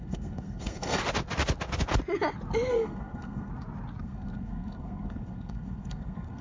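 A dog licking whipped cream from a paper cup, with faint wet smacking ticks, over a steady low car-cabin rumble. About one to two seconds in there is a burst of rustling and knocking, ending in a sharp click that is the loudest sound.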